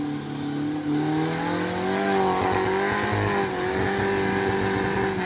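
Suzuki off-road 4x4's engine revving hard under load as it climbs out of a water crossing up a muddy bank, held at high revs with a slight rise midway and easing off near the end.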